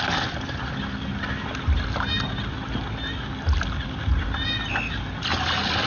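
Water sloshing and pouring from a plastic basin into a plastic bucket, loudest in the last second or so. A few dull low thumps and a couple of short honking calls are heard in the middle.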